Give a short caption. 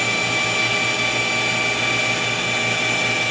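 Flex 12-3 100 wet polisher on a polishing gantry, buffing a quartz countertop with a polishing pad.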